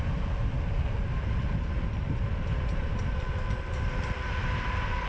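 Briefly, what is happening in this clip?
Wind buffeting the camera microphone as a mountain bike rolls fast on asphalt, with a steady hum from its knobby tyres on the pavement.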